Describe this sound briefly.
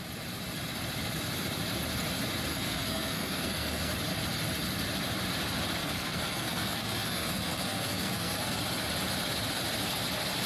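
Claas Avero 240 combine harvester running under load while harvesting oats: a steady drone of engine and threshing machinery.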